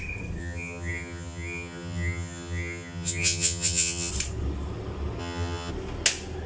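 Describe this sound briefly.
Metal spoon scraping and tapping inside a small wire-mesh strainer to sift baking soda into a glass bowl: two bursts of rapid clicking and scraping.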